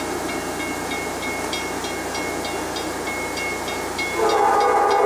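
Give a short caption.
Approaching diesel freight train rumbling steadily.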